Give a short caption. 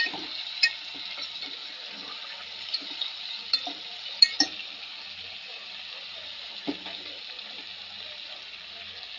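Chicken pieces frying in hot mustard oil in a metal pot, a steady sizzle, with a spoon scraping and clinking against the pot as the meat is stirred.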